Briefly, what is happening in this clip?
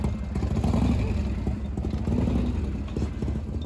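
Vintage Harley-Davidson V-twin chopper engine being kick-started.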